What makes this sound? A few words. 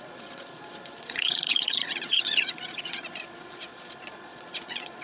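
bird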